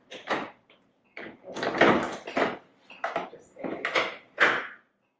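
Patient monitor being handled on its trolley mounting bracket: a run of separate knocks, clunks and short sliding scrapes as the monitor and mount are moved.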